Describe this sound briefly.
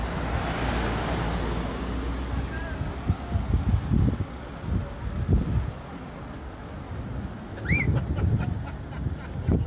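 Road traffic passing close by: vehicles swell up and fade away several times.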